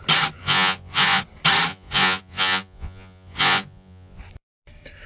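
Makita cordless drill with a 19 mm hole saw cutting through a wooden floor in short bursts, about two a second, then stopping about four seconds in as the hole goes through.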